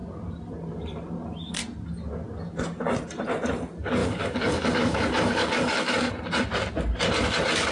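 Cat scratching and raking granular litter in a litter tray with its paws: a few scattered scrapes at first, then rapid, continuous scraping from about four seconds in.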